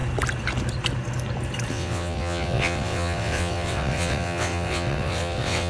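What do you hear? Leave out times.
Water sloshing and splashing in a plastic kiddie pool as puppies move about in it.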